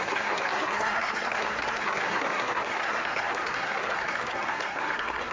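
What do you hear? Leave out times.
A large congregation applauding in a cathedral, the applause slowly dying down.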